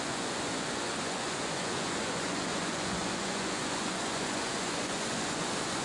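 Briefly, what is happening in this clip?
Steady rush of floodwater pouring over a diversion dam spillway at high flow.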